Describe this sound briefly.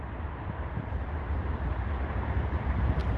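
Steady outdoor background rumble and hiss, slowly growing louder.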